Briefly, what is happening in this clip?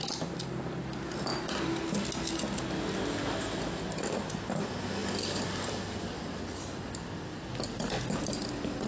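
Steel-shanked go-through screwdrivers with wooden handles being picked up and dropped onto a wooden table, making irregular clinks of metal on metal and knocks of handles on wood in small clusters.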